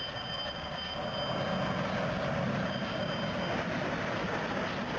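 A steam tank locomotive rolling past close by at low speed, a loud, steady mix of rumbling and running noise with no clear exhaust beat.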